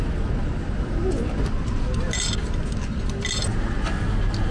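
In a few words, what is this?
vending machine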